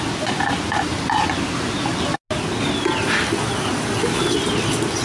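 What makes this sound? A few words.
spoon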